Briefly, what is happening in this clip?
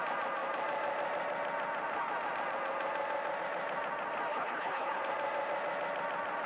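Soundtrack of a performance film played over the hall's speakers.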